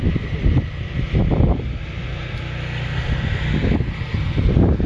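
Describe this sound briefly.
Wind buffeting the camera microphone.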